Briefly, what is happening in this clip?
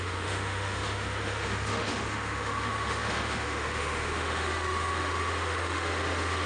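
Farm tractor's diesel engine running steadily under way, heard from the driver's seat: a low engine drone with a thin, steady high whine over it.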